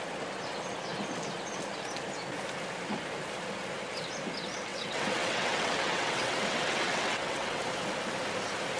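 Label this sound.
rain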